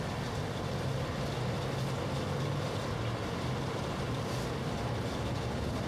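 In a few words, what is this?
ambient noise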